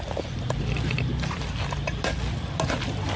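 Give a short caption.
Wooden spoon tossing a salad of shredded mango and sea snails in a stainless steel bowl, with a handful of sharp clacks at uneven intervals as the spoon knocks against the bowl.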